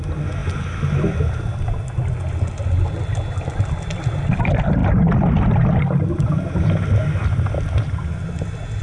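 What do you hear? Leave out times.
Diver's scuba regulator heard underwater.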